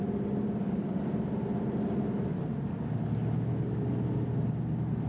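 Twin V-16 Detroit Diesel two-stroke engines of an old torpedo retriever running underway, a steady low drone whose note drops a little about halfway through.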